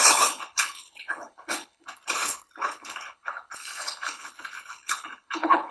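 Close-miked mukbang ASMR eating sounds: wet chewing and lip-smacking on a mouthful of rice mixed with mudfish soup, in irregular smacks several a second, loudest right at the start.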